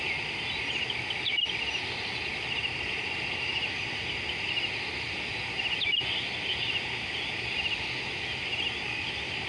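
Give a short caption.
Evening chorus of insects and birds: a steady high chirring full of small chirps.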